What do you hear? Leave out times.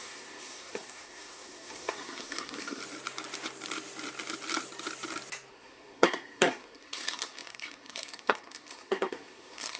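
A spatula scrapes meringue around a stainless steel mixing bowl.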